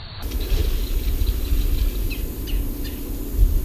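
Outdoor ambience: an uneven low rumble of wind on the microphone, with a few short, faint bird chirps.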